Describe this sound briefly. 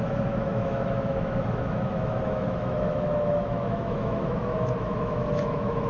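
Waratah A-set electric train heard from inside the carriage.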